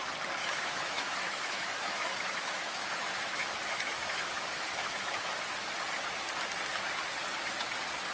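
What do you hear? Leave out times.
Steady rain, an even hiss of countless drops.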